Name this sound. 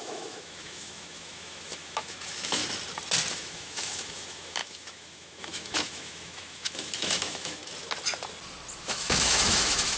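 ratchet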